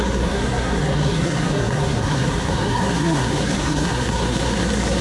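Steady mechanical drone of a running motor or machine, a constant low hum with several held tones over a rushing noise.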